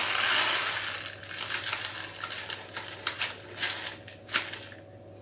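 Blanched chopped almonds pouring from a plastic bag into a glass bowl: a continuous trickle for about the first second and a half, then scattered small ticks and bag rustles as the pour tapers off.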